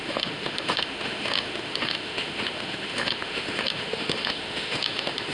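Footsteps on a wet gravel forest track, about two steps a second, each a short crunch.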